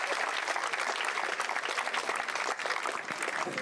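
Audience clapping and applauding steadily, dying away near the end.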